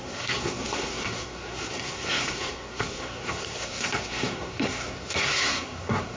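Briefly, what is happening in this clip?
Plastic deco mesh rustling and crinkling in irregular short bursts as it is handled and twisted into place on a wreath.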